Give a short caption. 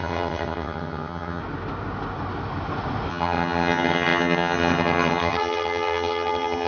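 EMD WDP4 diesel locomotive sounding its multi-note horn in a tune.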